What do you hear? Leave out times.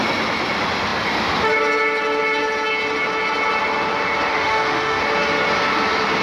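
WDM-3A diesel locomotive's horn sounding as it approaches at speed.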